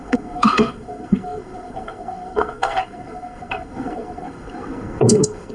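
Scattered faint clicks and knocks, about eight at uneven intervals with the loudest a little after four and a half seconds in, over a faint steady hum.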